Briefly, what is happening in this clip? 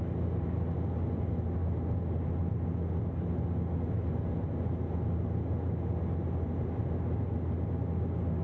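Cabin drone of a Bombardier Dash 8 Q400's turboprop engine and propeller on final approach, heard from inside the cabin beside the nacelle: a steady low hum with constant propeller tones.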